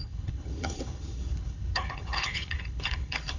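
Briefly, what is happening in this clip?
Scattered metallic clicks and clinks from the sectioned handle of a Sahara Sailor tactical shovel as its pieces are handled and screwed together, over a low steady rumble.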